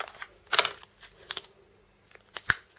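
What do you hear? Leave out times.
Router bits and their small cases being handled and sorted: scattered clicks and knocks.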